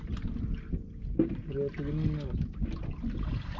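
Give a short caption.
Water sloshing against the hull of a small wooden outrigger boat, mixed with wind buffeting the microphone. The result is an uneven low rumble with irregular surges.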